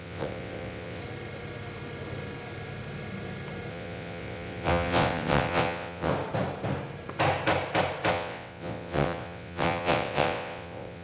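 A workshop machine hums steadily. About halfway in, a rapid run of sharp, ringing knocks starts, two or three a second, and lasts some six seconds.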